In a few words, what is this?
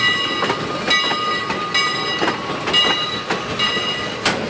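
steam train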